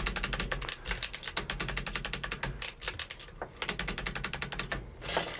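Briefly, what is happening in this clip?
Rear hub of a Trek 8.2 DS bicycle in a work stand, ratcheting in a rapid run of even clicks as the cranks are turned by hand.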